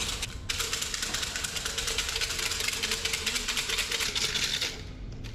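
Siam si fortune sticks rattling in their cylinder as it is shaken fast, a dense steady clatter of many sticks knocking together. The shaking goes on until a single numbered stick drops out. The rattle breaks off briefly just before half a second in and stops about four and a half seconds in.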